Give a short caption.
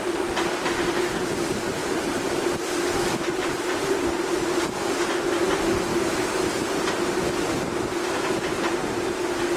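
Steady rush of wind and water at the bow of a large square-rigged sailing ship under way, over a constant low hum.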